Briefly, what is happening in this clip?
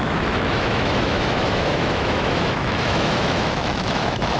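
Electric go-kart with two Castle 2028 800kv brushless motors running hard.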